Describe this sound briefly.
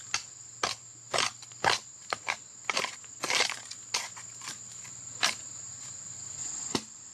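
A hoe chopping into a muddy earth bank.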